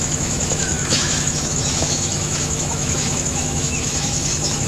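Insects chirring steadily in a high, fine pulsing trill, over a low steady hum.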